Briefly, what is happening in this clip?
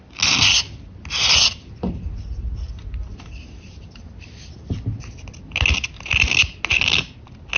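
Knife blade scraping a dry white chalky bar in short, scratchy strokes with quiet pauses between them.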